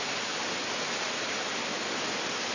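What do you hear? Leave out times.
Torrential rain pouring down in a loud, steady, dense rush during a flash-flood cloudburst.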